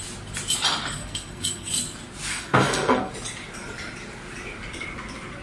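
Glassware and utensils clinking and knocking on a counter while an iced drink is made, a series of short clinks with one louder knock about two and a half seconds in.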